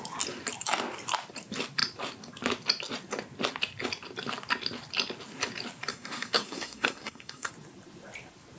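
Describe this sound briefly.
Close-miked eating sounds: wet chewing and crunching of a fresh red chili pepper and steamed whelk meat, full of small irregular clicks and crackles.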